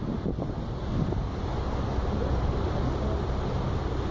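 Wind buffeting the microphone aboard a moving lake boat, over a steady low rumble of the boat under way and the rush of water. The gusts hit hardest in the first second or so, then settle into a steady blow.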